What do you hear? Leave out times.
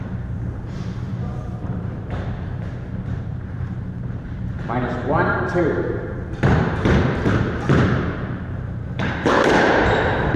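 Squash rallies: the ball repeatedly struck by rackets and smacking off the walls and floor, each hit ringing in the court's echo.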